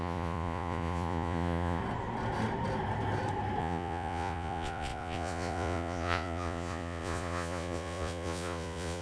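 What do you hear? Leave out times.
Interior of an E231-series electric commuter train slowing down: the traction motor whine falls steadily in pitch over the rumble of the running gear as the train brakes.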